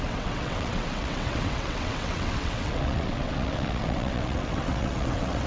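Vernal Falls, a large waterfall, rushing in a loud, steady roar of falling water heard close by. The top end of the roar dulls slightly about three seconds in.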